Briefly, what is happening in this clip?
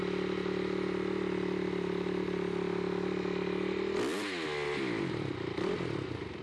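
Honda CRF250R dirt bike's single-cylinder four-stroke engine idling steadily, warming up after a cold start.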